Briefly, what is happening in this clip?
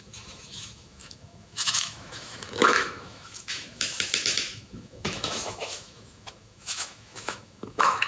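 Small plastic cups and toys handled on a table.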